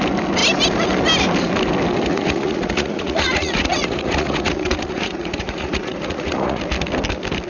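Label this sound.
go-kart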